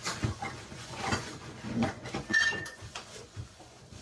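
Kitchenware handled on a stove top: light knocks and scrapes, and about two and a half seconds in one sharp metallic clink that rings briefly.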